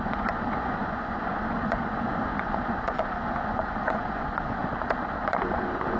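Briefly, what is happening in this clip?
Underwater ambience heard through a camera: a steady muffled rush with sharp clicks scattered irregularly through it.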